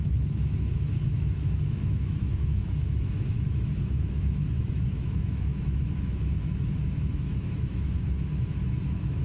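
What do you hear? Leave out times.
Cabin noise of a turboprop airliner on its descent to land: the engine and propeller make a loud, steady low drone with a thin constant high tone running above it.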